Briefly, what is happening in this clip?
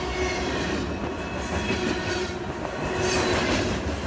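Freight cars of a passing train rolling by close at hand: a steady rumble of steel wheels on rail, with a wavering wheel squeal and now and then a sharp clack as the wheels cross rail joints.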